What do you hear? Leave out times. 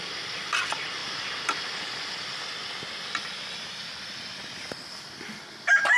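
A metal ladle clinks and scrapes against a wok in scattered sharp knocks over a steady hiss.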